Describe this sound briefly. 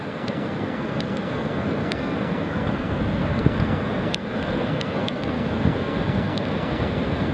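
Heavy hurricane-swell surf breaking on the beach, a steady rushing noise mixed with wind, with a few faint clicks scattered through.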